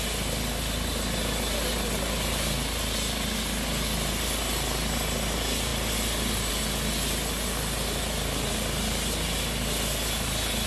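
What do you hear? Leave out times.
Airbus H135 twin-turbine helicopter running on the ground before lifting off: a steady turbine whine over the loud, even noise of the turning rotor.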